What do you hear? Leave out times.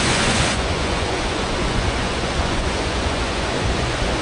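Mountain stream rushing over rocks and small rapids, a loud, steady hiss of water.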